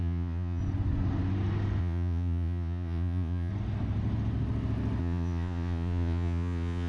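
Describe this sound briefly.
Off-road 4x4's engine running at low revs under load, its note rising and falling as it crawls down a rock chute.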